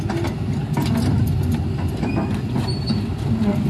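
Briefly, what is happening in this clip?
Excavator-mounted pile-driving hammer driving a steel pile from a barge, with the excavator's diesel engine running: a dense, steady low rumble broken by scattered irregular knocks.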